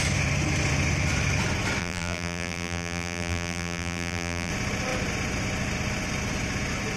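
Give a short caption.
An engine running steadily.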